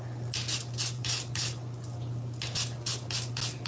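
Calamansi rind being grated over drinks: faint, irregular scraping strokes, about three a second.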